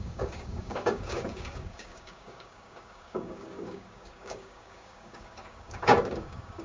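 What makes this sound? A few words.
tail lift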